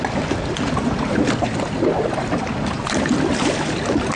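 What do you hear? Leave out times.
Wind buffeting the microphone over choppy water splashing around a small boat.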